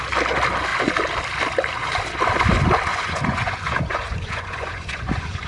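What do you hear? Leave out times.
Footsteps splashing through shallow muddy water, a busy patter of small splashes that fades as the two waders move away.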